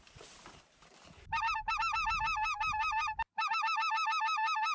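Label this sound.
geese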